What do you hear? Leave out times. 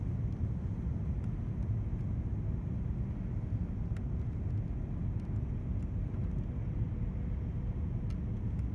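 Cabin noise of an Airbus A340-600 on final approach: a steady low rumble of airflow and engines.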